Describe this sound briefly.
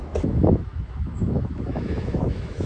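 Uneven low rumble of wind buffeting a phone microphone held out of a Land Rover Defender 110's window, with scattered knocks from the phone being handled against the roof.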